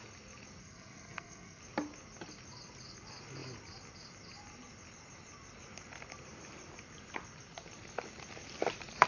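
Night insects chirring in a steady high chorus, with a separate pulsed call for a few seconds mid-way. Scattered soft clicks and knocks, several of them in the last two seconds.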